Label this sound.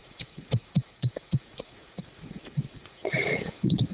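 stylus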